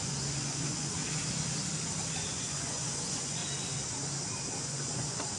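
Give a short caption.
Steady high-pitched insect chorus over a low steady hum.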